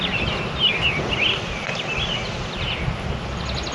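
Birds chirping faintly, with one sharp click about two seconds in and a fast run of high ticks starting near the end.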